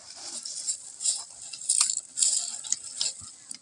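Meal eaten by hand from plates and bowls: irregular crunching and rustling bursts with a few light clicks of dishes, tapering off near the end.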